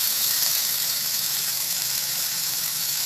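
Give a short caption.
Roasted onion-tomato masala paste sizzling steadily in hot oil in a nonstick pan, a constant high hiss.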